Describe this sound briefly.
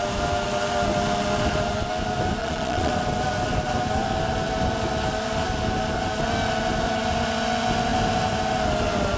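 FPV quadcopter's motors and propellers whining in flight.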